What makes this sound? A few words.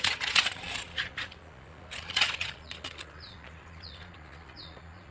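camera handling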